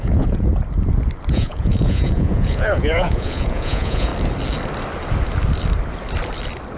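Spinning reel cranked in quick spells, its gears and line roller whirring, as a jig is retrieved. There is a brief wavering squeak about three seconds in. Wind rumbles on the microphone underneath.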